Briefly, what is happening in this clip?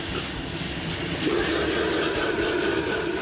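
Beef and flat rice noodles sizzling in a wok while a metal wok spatula scrapes and clanks against it.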